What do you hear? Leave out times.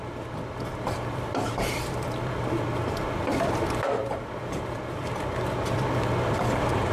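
Wooden spatula stirring beef and potato chunks in thick curry in a stainless steel saucepan.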